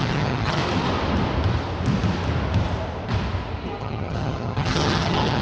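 Volleyballs being hit and bouncing on a wooden gym floor during a warm-up: a scatter of irregular thumps and slaps.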